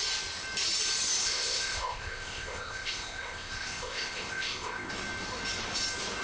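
Freight train of covered hopper cars rolling past close by: a steady rumble and rattle of wheels on the rails, with a thin steady high whine over it.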